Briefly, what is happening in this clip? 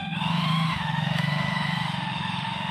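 Motorcycle engine running while riding on a rough dirt road.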